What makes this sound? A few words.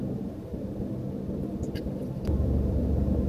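car interior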